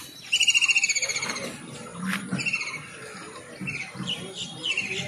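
A bird calling outdoors: a rapid, high trill about a second long beginning about half a second in, followed by several shorter, fainter chirps.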